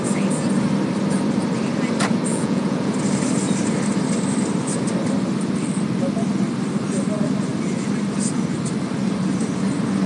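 Steady low hum of a car idling while stopped in traffic, heard from inside the cabin, with a single short click about two seconds in.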